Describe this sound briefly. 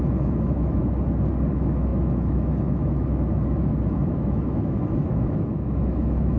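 Steady cabin noise of a Boeing 737 MAX in cruise, heard from inside the cabin: an even low rumble and rush of engines and airflow.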